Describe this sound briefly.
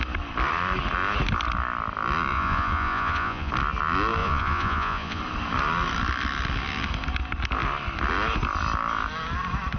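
Dirt bike engine revving up and down repeatedly as it is ridden on a motocross track, over a heavy low rumble.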